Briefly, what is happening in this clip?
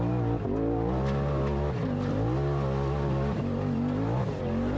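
Off-road race vehicle's engine revving up and down over and over as it drives over rough dirt and rock, with scattered sharp knocks and rattles from the bumps.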